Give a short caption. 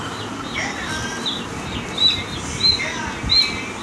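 Several young chicks peeping.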